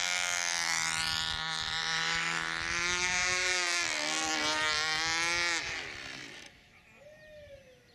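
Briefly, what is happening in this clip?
Ringmaster control-line model airplane's small engine running at full speed, its pitch rising and falling in slow waves as the plane circles and loops.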